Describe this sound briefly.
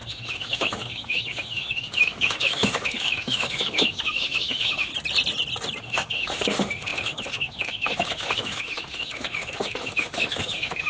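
A brood of young white Thai game chickens (Khao Chee) peeping constantly, many high cheeps overlapping, with occasional scuffling knocks as the birds move about.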